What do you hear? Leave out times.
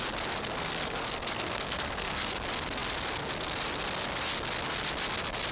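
Heavy wind noise on the microphone of a camera on a moving motorcycle, mixed with the motorcycle's engine running.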